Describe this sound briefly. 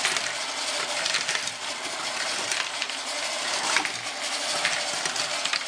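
LEGO Great Ball Contraption module running: small plastic LEGO balls and moving LEGO parts clicking and clattering without a break.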